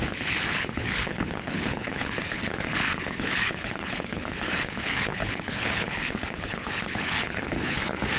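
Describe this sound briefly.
Fireworks display: a dense, unbroken barrage of cracks and pops from many shells and comets fired at once, holding steady with no pauses.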